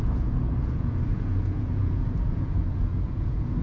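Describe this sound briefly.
Mazda ND Roadster (MX-5) being driven with the top down.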